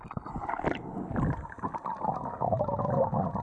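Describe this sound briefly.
Muffled rushing and gurgling of water around a camera held underwater, swelling and fading unevenly, with a few sharp knocks.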